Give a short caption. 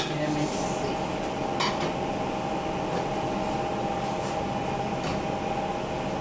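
Pots and utensils being handled in a kitchen.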